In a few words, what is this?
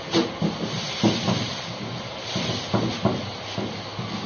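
whiteboard eraser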